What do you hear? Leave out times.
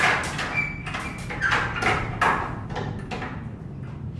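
Metal pipe being handled, giving a run of short scrapes and knocks.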